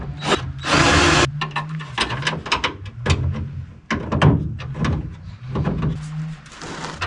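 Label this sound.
cordless drill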